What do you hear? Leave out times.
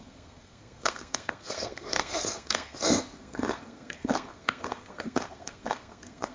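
Close-miked eating of a white-chocolate-coated ice cream bar spread with Nutella.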